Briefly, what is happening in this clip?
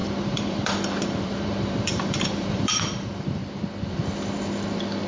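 Scattered clinks and clatters of a metal hand-press lemon squeezer and a bowl being handled and set down.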